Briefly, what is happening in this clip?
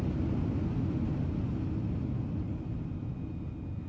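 Cabin noise of a Boeing 767-300ER's Pratt & Whitney PW4060 engines through landing.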